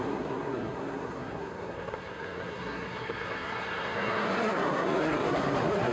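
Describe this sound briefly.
Small surf breaking and washing up a cobble-and-pebble beach on the incoming tide.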